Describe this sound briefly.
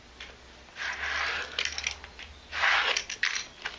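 Vinyl composition tile being worked by hand: scored with a utility knife, snapped and slid across the floor into place. It comes as a string of short scraping strokes and sharp clicks.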